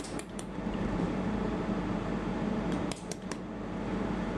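Two quick runs of three sharp metallic clicks, one just after the start and one about three seconds in, over a steady machine hum like a cooling fan.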